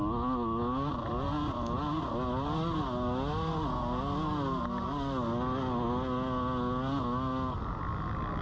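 125cc two-stroke motocross bike engine revving up and down again and again as the throttle is worked, over a rush of wind noise. It holds a steady pitch for a couple of seconds, then the throttle is shut off about seven and a half seconds in.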